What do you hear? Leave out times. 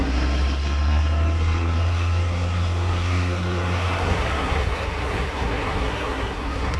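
Off-road trial truck's diesel engine working hard under load while crawling through deep mud, its pitch rising and falling as the throttle opens and eases off.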